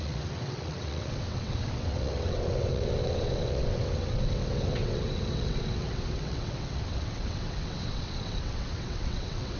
Entrelacs, France - murmures d'insectes
Parking du chalet belvédère du Sapenay, quelques insectes arboricoles, passage d'un avion de tourisme .